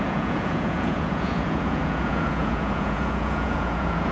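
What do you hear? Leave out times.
A GWR High Speed Train's Class 43 diesel power cars running as the train moves slowly along the platform, giving a steady low engine drone.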